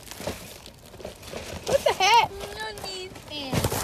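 Thin plastic bag crinkling as it is handled close to the microphone, with a voice calling out for about a second partway through.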